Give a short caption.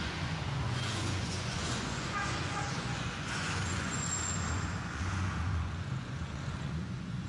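Road traffic ambience.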